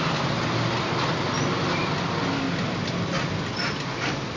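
Steady running noise heard from inside a city bus moving in traffic, with a low engine hum and a few faint rattles, and a sharp click near the end.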